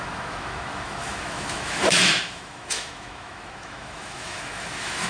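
A Mizuno JPX 800 Pro iron swung through and striking a golf ball off a hitting mat: one sharp swish-and-crack about one and a half seconds in, followed by a faint click under a second later.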